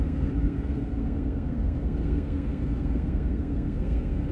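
Steady engine and road noise of a moving vehicle heard from inside its cabin, with a constant low hum running underneath.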